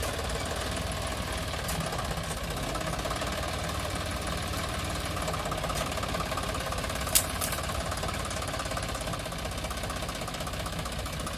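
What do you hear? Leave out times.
John Deere 5050E tractor's three-cylinder diesel engine running steadily while it tows a paddy thresher over rough, broken ground. A few loud knocks stand out.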